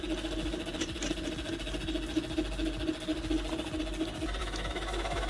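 Small electric motor whirring steadily as it drives a 3D-printed plastic universal joint. The whir gets brighter about four and a half seconds in.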